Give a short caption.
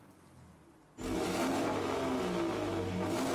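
Ford Raptor's 3.5-litre twin-turbo EcoBoost V6 revved at standstill with its active-valve exhaust in quiet mode.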